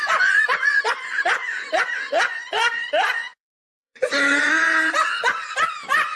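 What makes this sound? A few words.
laughter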